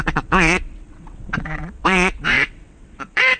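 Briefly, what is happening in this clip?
Mallard duck call blown by a hunter to call passing ducks back.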